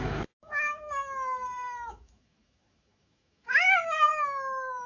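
House cat meowing: two long, drawn-out meows a couple of seconds apart, each sliding slowly down in pitch.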